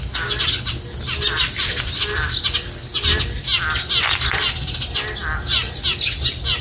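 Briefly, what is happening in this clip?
Chorus of boreal digging frogs (Kaloula borealis) calling, many short calls repeating and overlapping.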